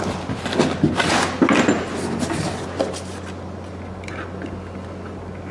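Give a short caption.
Hands handling an iPhone 11 on a workbench mat.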